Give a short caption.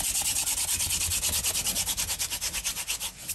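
Hand-drill fire-making: a wooden spindle spun fast back and forth between the palms, its tip grinding into a wooden hearth stick with a rapid scratchy rubbing.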